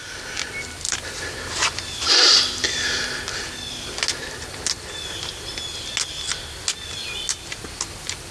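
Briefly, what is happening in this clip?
Stone arrowhead being pressure-flaked on a leather pad.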